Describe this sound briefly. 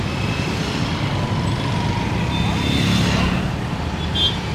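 Busy street traffic of motorbikes and cars running by, with vehicle horns honking.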